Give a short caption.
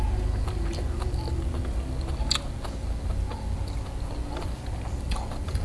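Close chewing and biting of a mouthful of fried tofu and tempeh with sambal and vegetables: scattered crunches and wet mouth clicks.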